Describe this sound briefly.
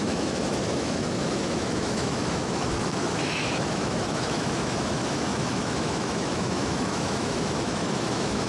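Steady, even rushing noise that holds the same level throughout.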